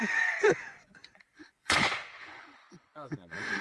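A single gunshot about two seconds in, a sharp crack with a short echoing tail, with a man's voices and laughter before and after it.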